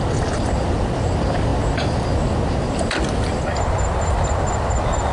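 Outdoor forest ambience: a steady low rumble with a faint high insect-like tone, and a quick even run of short high chirps, about five a second, from a little after halfway. Two sharp clicks about one and a half and two and a half seconds in, the second louder.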